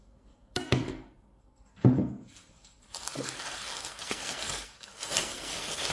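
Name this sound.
plastic bag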